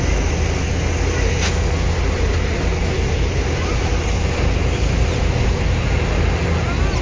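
Steady low engine rumble, with a single sharp click about one and a half seconds in and a few faint bird chirps.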